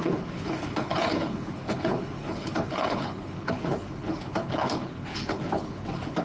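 Suzumo sushi robot running as it forms nigiri rice balls and turns its tray: irregular mechanical clacks, about two a second, over a low steady motor hum.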